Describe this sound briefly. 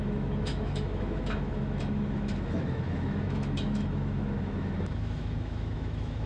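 Diesel tractor engines running close by.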